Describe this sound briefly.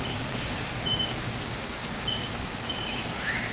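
Steady rain during a thunderstorm, an even hiss.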